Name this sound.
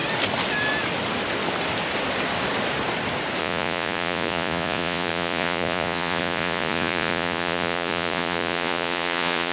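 ocean surf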